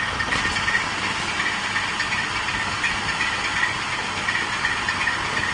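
Diesel engine sound from a model locomotive's DCC sound decoder, played through its small onboard speaker as the loco runs slowly. The sound is steady, with a light, rapid ticking over it.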